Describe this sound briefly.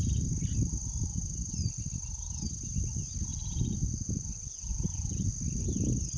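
Savanna ambience: a steady high-pitched insect drone with many short chirping bird calls.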